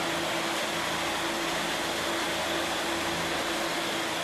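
Steady machine whir with a constant low hum, unchanging throughout.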